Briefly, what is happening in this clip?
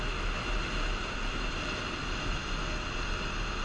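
Motorcycle cruising at steady speed: the engine runs evenly under heavy wind rush and rumble on the microphone.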